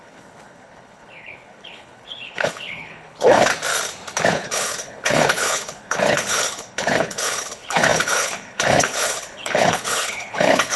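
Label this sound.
chainsaw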